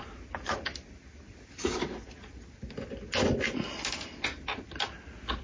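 Scattered light clicks and knocks of small metal screws being picked up and handled against the metal frame of a resin-printer vat, the loudest knock about three seconds in.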